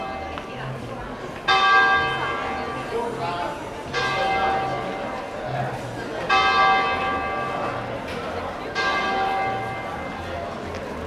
Riomaggiore, La Spezia province - main street
walking along the main street in Riomaggiore. it's bustling with people, restaurants and cafes are full. very lively atmosphere.